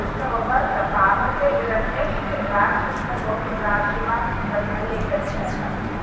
Lithuania, Vilnius, a school radio
some near school radio translation heard in abandoned building in forest
5 November, ~13:00